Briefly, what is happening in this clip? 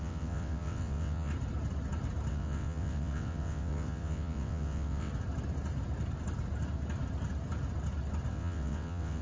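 GE ES44AC locomotive's GEVO-12 V-12 diesel engine idling steadily.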